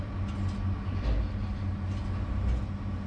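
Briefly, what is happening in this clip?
Excavator diesel engine running steadily, heard from inside the cab, with a steady whine over the low hum as it lowers a steel trench-shoring panel.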